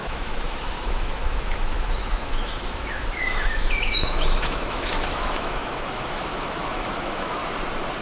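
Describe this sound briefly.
Forest ambience.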